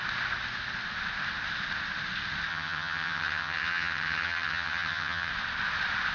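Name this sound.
motorcycle wind noise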